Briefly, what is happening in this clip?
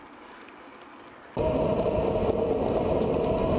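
A quiet stretch of faint rolling noise.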